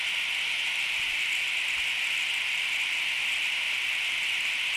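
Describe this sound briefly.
Loud, steady rushing roar of a waterfall pouring into a plunge pool.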